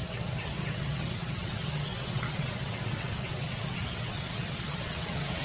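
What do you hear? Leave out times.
Forest insects calling in a high, pulsing chorus.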